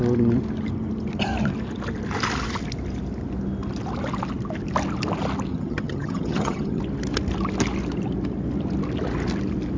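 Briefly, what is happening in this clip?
Wet gill net being hauled by hand into a small fishing boat: irregular splashes, drips and scrapes of mesh and water against the hull.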